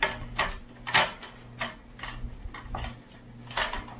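Aluminium slat top and frame of a folding camping table being fitted together by hand: a string of irregular light clicks and taps.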